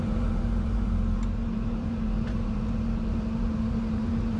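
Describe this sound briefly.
Excavator diesel engine running steadily under load, heard from inside the cab.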